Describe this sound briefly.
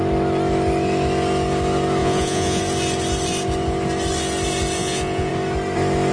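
Rotary tool running at a steady high speed while its bit grinds the cast-iron valve guide boss in a cylinder head's exhaust port. A hiss comes in about three spells as the bit bites the iron.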